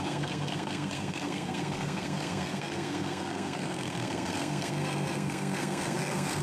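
A group of cruiser motorcycles riding past slowly in a column, their engines running together as one steady engine noise that grows a little louder near the end as the bikes draw closer.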